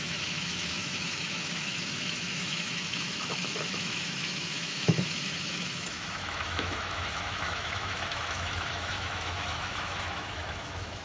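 Hilsa fish steaks frying in oil in a pan, a steady sizzling hiss, with one sharp tap about halfway through.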